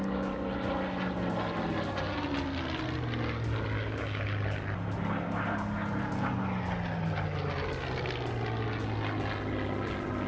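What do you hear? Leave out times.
Supermarine Spitfire Mk IX's Rolls-Royce Merlin V12 engine and propeller droning as the fighter flies past.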